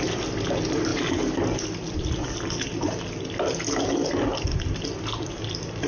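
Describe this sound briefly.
A spatula stirring thick chicken curry in a nonstick pot: irregular wet sloshes and squelches of gravy and chicken pieces.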